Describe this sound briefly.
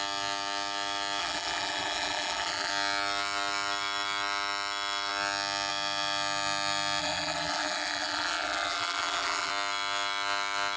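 EBS 260 HandJet handheld inkjet printer buzzing steadily at one pitch while it purges cleaning fluid out through its nozzles with the trigger held.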